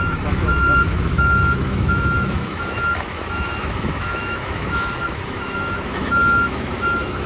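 Peterbilt front-load garbage truck with a Heil body backing up, its reversing alarm beeping steadily at one pitch, about two to three beeps a second, over the low rumble of its diesel engine. The engine rumble eases about two and a half seconds in.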